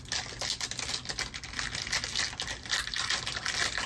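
Trading cards and their packaging being handled: a dense run of small clicks, rustles and crinkles as cards are flipped through.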